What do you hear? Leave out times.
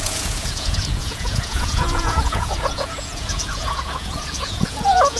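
Domestic chickens clucking, with several sharp louder clucks.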